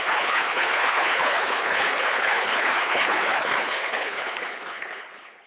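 Audience applauding, dying away over the last second or so.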